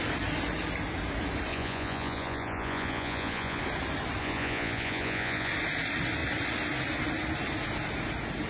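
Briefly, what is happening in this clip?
Rain falling in a steady hiss.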